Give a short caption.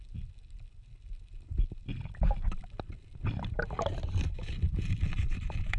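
Water sloshing and gurgling as heard by an underwater camera, with a steady low rumble and scattered clicks and knocks.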